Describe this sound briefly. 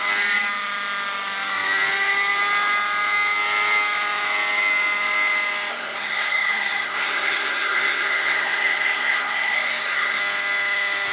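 Raptor 50 Titan RC helicopter's nitro glow engine and main rotor running at flight speed.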